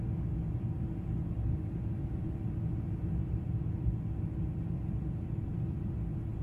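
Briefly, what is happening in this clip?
Steady low rumble of a Boeing 747-400's General Electric CF6 turbofans and the airflow, heard inside the cabin beside the wing during the climb after takeoff, with faint steady engine tones over it.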